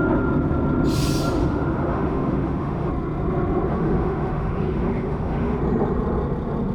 Branik station; announcements, train in & out, atmosphere, Praha-Braník, Praha, Czechia - Branik station; announcements, train in & out, atmosphere
Small station atmopshere. There are 4 trains per hour here. A blackbird sings in the mid distance.